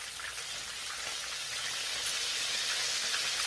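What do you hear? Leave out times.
Breaded whole mojarras frying in hot oil in a nonstick pan: a steady sizzle.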